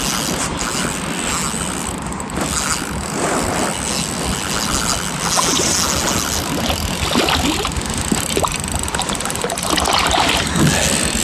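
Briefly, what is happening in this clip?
Spinning reel being wound in, its mechanism ticking and clicking softly.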